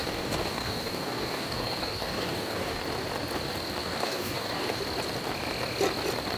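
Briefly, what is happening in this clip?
Heavy rain falling steadily, with a few scattered drip taps.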